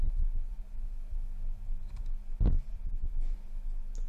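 Slotting attachment on a milling machine running: a steady machine hum over a low rumble, with a sharp knock about two-thirds of the way through and a fainter one at the start.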